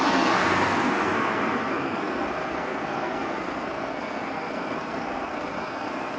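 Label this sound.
siren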